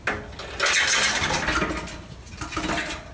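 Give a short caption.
An unidentified animal scratching and scrabbling inside a sheet-metal stove pipe, claws rasping on the metal in about five bouts with short pauses between them.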